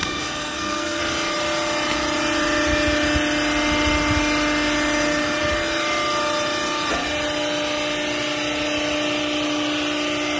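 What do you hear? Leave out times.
Hydraulic power unit of a clothes baling press running with a steady hum, with a few light knocks.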